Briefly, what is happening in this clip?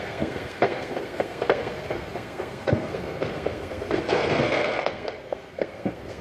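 New Year's fireworks and firecrackers going off, a dense run of overlapping pops and bangs.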